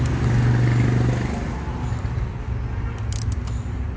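Low, steady hum of a motor vehicle's engine going by, swelling about a second in and then easing off. Near the end come a few light metallic clicks from a socket wrench on the clutch lever clamp bolt.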